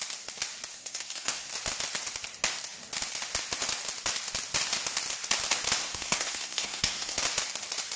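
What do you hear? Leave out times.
Hercules Red Label tin fountain firework spraying sparks: a steady hissing rush dense with rapid crackling pops. It starts with a sharp burst as it catches and runs on without a break.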